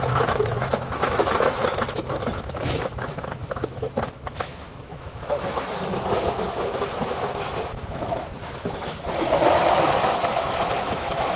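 Bagged recyclables clattering and rustling as they are handled and lifted out of plastic bins, a run of irregular clicks and knocks.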